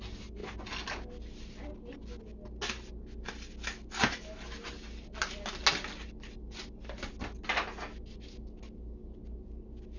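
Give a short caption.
Plastic wrapping of a vacuum-sealed pack of hot dogs crinkling and tearing as it is cut and peeled open by hand.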